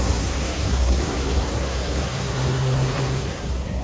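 Water pouring down from a water-curtain effect in a dark boat ride: a steady rush of falling water, thinning out near the end as the boat moves past. Beneath it runs a low rumble, with a steady low hum for about a second and a half from two seconds in.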